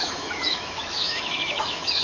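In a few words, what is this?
songbird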